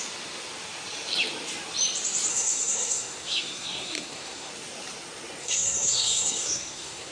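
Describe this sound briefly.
Wild birds calling.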